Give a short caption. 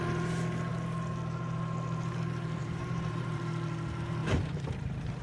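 Yamaha 40 hp outboard motor running steadily at low speed.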